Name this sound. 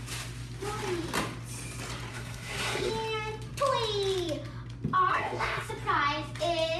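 paper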